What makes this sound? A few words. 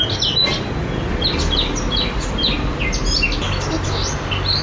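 bird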